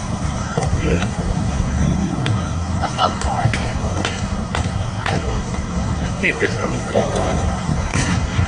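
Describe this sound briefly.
Youth baseball game sounds.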